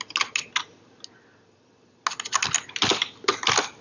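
Typing on a computer keyboard: two runs of keystrokes with a pause of about a second and a half between them.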